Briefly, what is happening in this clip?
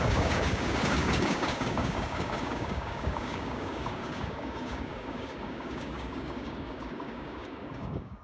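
Freight train approaching and passing close by.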